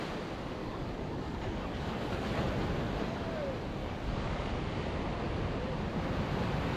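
Surf breaking and washing up a sandy beach, with wind buffeting the microphone: a loud, steady rushing noise.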